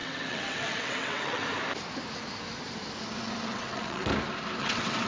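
Road traffic and a running vehicle engine: a steady rushing noise with a low hum, and one sharp knock about four seconds in.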